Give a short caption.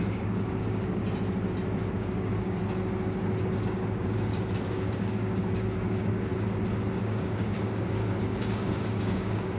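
Cabin noise inside a moving route bus: the engine's steady low drone and hum mixed with tyre and road rumble.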